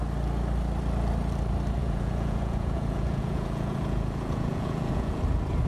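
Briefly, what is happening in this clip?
A motorbike's engine running steadily as it rides up the road, with wind noise on the microphone.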